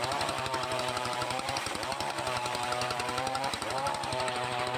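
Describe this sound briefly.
Engine-driven saw cutting wood.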